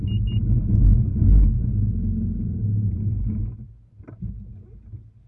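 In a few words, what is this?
jet ski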